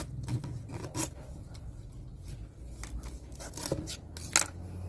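A knife cutting through a thick, fibrous Grammatophyllum speciosum orchid pseudobulb between its nodes, in a run of short, irregular crunching and scraping strokes. A sharper knock comes about four and a half seconds in.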